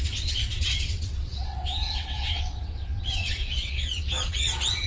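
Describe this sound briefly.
Eurasian tree sparrows chirping.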